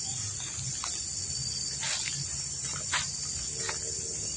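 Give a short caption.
Tropical forest insects making a continuous high-pitched chirring drone, with a few faint scattered clicks.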